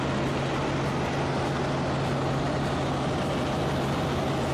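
Helicopter cabin noise in flight: the rotor and engine running loud and steady, a constant rushing din with a steady low hum under it.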